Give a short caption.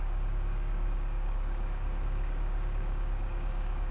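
Cat wheel loader's diesel engine running steadily, heard from inside the cab while it holds a heavy barge on its forks.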